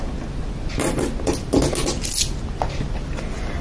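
Euro coins clicking faintly against each other as a few are picked up by hand from the cloth and the coin stacks. There are a handful of light clicks between about one and two and a half seconds in.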